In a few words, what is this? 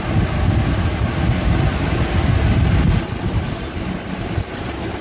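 dog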